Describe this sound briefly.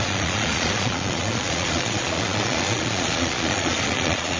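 Heavy diesel engines of a backhoe loader and a dump truck running steadily, with a low hum throughout.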